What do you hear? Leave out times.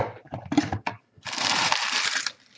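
Trading cards and their packaging being handled on a table: a few light taps and clicks.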